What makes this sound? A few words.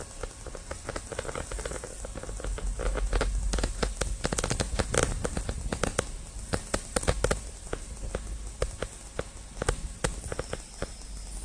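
cat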